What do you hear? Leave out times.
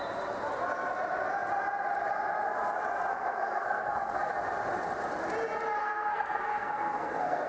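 Water polo spectators shouting and cheering without pause, many voices overlapping.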